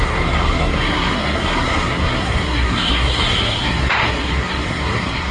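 Low, steady rumbling noise with one sharp click about three and a half seconds in.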